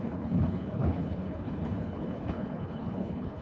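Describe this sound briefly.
Restored streetcar running along its track, heard from inside the car: a steady rumble of wheels on rail.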